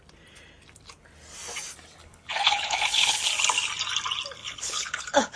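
Smartphone virtual-drink app playing a gurgling, draining liquid sound through the phone's small speaker as the phone is tilted to the mouth, starting suddenly about two and a half seconds in; it is likened to a toilet flushing.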